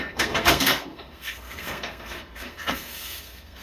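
Plastic seed tray being handled and shifted on a wire shelf: a few short knocks and rustles in the first second, quieter rubbing, then one more click near three seconds.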